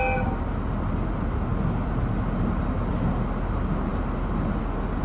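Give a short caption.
GV-E400 diesel-electric railcar under way, heard from inside the car: a steady running noise of engine and wheels on rail.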